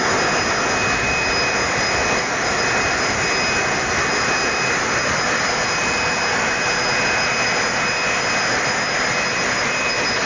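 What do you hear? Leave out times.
Leaf blower running flat out, a loud steady rush of air with a high whine held on one pitch, blowing sawdust and loose dirt off the ground.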